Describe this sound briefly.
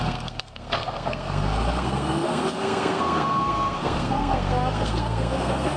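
New Holland skid-steer loader's diesel engine running as the loader works a tree stump and root ball.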